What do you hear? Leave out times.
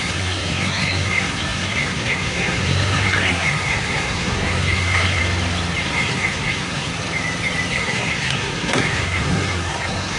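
Small birds chirping over a low vehicle engine hum that swells and eases as the boat trailer is slowly moved.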